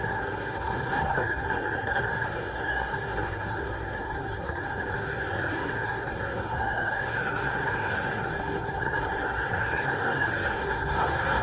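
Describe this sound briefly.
Dirt-track race car's engine heard from on board, running steadily as the car laps the track.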